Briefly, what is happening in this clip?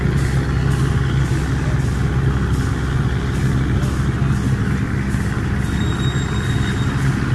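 An engine running steadily at an even speed: a low, unchanging drone.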